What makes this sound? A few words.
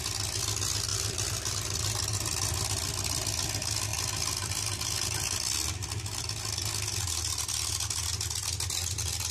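car engine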